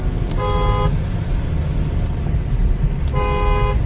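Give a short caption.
Car driving, heard from inside the cabin: a steady low engine and road rumble.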